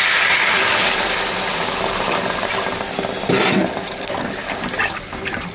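Water poured into a hot kadai of spice paste fried until the oil has separated, hissing loudly at first and dying down over a few seconds. A short louder burst comes about three seconds in, then a metal spatula stirring and scraping the pan.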